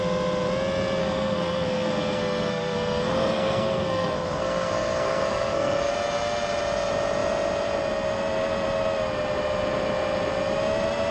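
Spedix Black Knight 210 racing quadcopter's brushless motors and propellers whining steadily, heard from its onboard camera, the pitch drifting slightly up and down as the throttle changes, over a constant rush of air.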